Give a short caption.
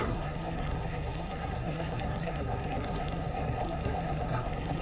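Kioti CK2610 compact tractor's three-cylinder diesel idling steadily. Scattered sharp metal clinks and clanks come from the three-point hitch as the box blade's top link is turned by hand.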